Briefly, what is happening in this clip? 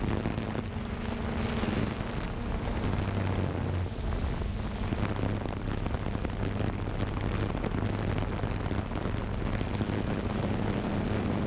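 A drone's electric motors and propellers running in flight, heard through its onboard camera: a loud, steady buzzing hum whose pitch shifts up and down a little as the throttle changes, with wind rushing over the microphone.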